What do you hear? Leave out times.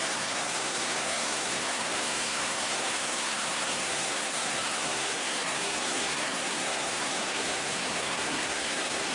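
Small waterfall, a stream of white water tumbling over rocks, giving a steady, even rush that shifts slightly in tone a few times.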